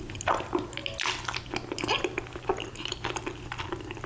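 Wet chewing and smacking of a mouthful of creamy fettuccine alfredo, with many small wet clicks and a louder smack about a second in.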